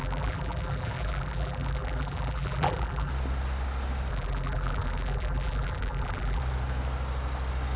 Lithuania, Vilnius, at the river
river and workers on the others side of the river